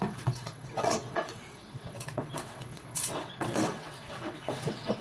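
Scattered knocks and clatter of cut white laminated board pieces being handled and shifted on a wooden worktable, the loudest knock about three and a half seconds in.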